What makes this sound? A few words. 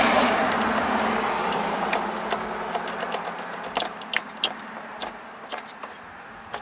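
car, wiring connectors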